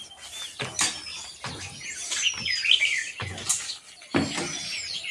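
Several birds chirping and calling, quiet short whistles and slurred notes overlapping throughout, with soft footsteps on wooden stairs thudding about once a second.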